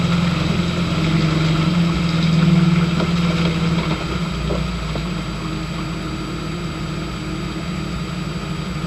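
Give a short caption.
Mercedes-Benz 230GE G-Wagen's four-cylinder petrol engine running steadily as it drives over a muddy, waterlogged off-road track.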